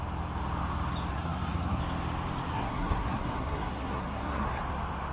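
A steady low engine-like hum under a constant hiss, unchanging throughout.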